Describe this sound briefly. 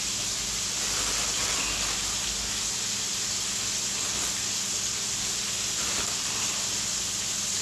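Steady, even hiss with a low hum underneath.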